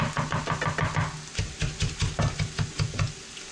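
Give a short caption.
Scrambled eggs and diced potatoes sizzling in a nonstick frying pan while a plastic spatula scrapes and chops through the eggs in quick runs of strokes.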